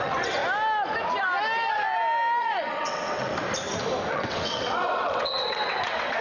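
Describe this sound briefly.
Indoor volleyball being played in a gymnasium: sharp smacks of the ball being passed, set and hit, sneakers squeaking in short bursts on the hardwood floor, and players and spectators calling out, all echoing in the hall.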